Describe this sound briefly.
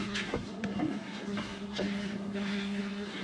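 Scattered light clicks, knocks and rustles of hands handling tools and parts on a minibike during an oil change, over a steady low hum.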